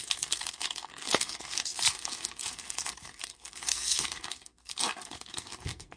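Crinkly foil wrapper of a 2002 Donruss baseball card pack crackling and tearing as it is pulled open by hand. The crackle comes in several bursts and dies away about a second before the end.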